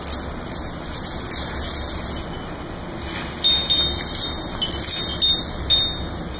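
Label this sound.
cat toy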